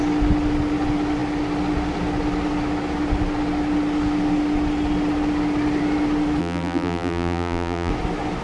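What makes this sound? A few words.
machine hum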